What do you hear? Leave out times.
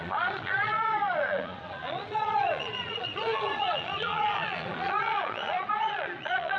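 Crowd of protesters shouting and jeering, many raised voices overlapping without a break.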